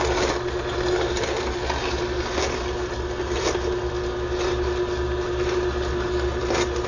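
Breville Big Squeeze masticating slow juicer running with a steady motor hum as its auger crushes celery stalks, with a few sharp cracks of the celery breaking a second or more apart.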